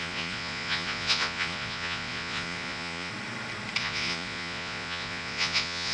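A few short runs of faint clicks from typing on a computer keyboard, over near-silent room tone.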